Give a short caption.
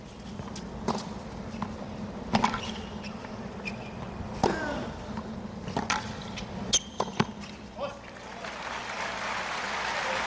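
Tennis rally on a hard court.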